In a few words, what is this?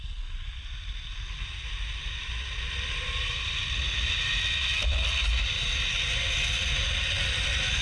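zip-line trolley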